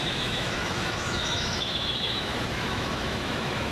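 G scale model trains running on the layout: a steady rumble of wheels on track, with a high-pitched squeal over the first two seconds.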